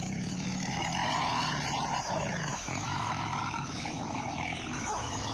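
Lion growling: a long, low, rumbling growl with short breaks about two and three seconds in.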